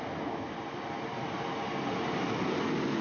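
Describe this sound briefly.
Class 150 Sprinter diesel multiple unit arriving at a platform, its wheels running on the rails with a brief high squeal as it comes to a halt.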